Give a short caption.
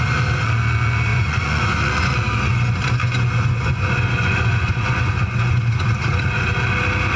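A desert race car's engine runs steadily at speed, heard from inside the cockpit together with drivetrain and road noise.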